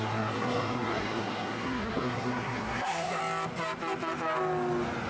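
Heavy trucks passing close on a highway, diesel engines and tyres loud, including a Volvo tractor with a refrigerated trailer. About three seconds in, a truck horn sounds several notes at once for about two seconds, dipping slightly in pitch as the truck goes by.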